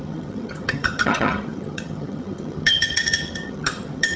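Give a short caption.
Gold grill pieces clinking and tapping against a glass mirror plate in a few short bursts of taps, some leaving a brief ring.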